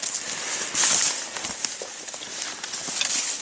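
People walking through brushy forest undergrowth close to the microphone: leaves and branches brushing against clothing and a backpack, with scattered twig cracks and crunches underfoot, and a louder swish of leaves about half a second in.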